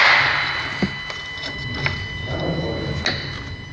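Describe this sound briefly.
A loud rushing hiss in an engine bay dies away, leaving a faint steady high whine and a few light clicks and taps.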